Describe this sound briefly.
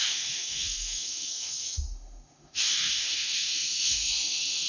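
Sandblasting gun in a blast cabinet spraying abrasive onto a small metal part with a steady high hiss.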